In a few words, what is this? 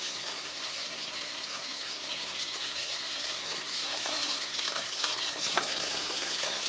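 water fountain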